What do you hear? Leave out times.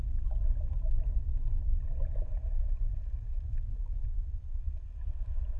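Underwater sea ambience picked up by a submerged camera: a steady low rumble with soft, irregular swishing and gurgling on top.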